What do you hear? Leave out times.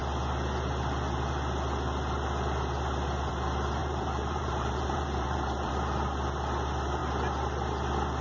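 Borewell drilling rig's engine running steadily, a deep, even drone, with muddy water washing out of the bore beneath it.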